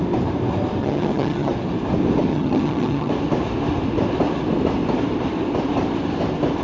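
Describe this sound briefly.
A long, heavily loaded freight train of tank wagons rolling past: a steady rumble of wheels with clickety-clack over the rail joints. It is hauled by two Škoda class 181 electric locomotives.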